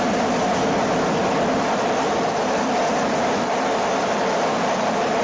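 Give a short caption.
Steady, loud drone of an aircraft's engine, heard from the aircraft filming from the air, unbroken and unchanging throughout.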